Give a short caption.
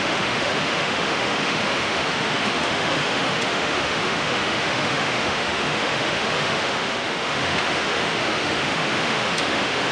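Steady rushing noise of running water, with a few sharp pops from a burning wood fire.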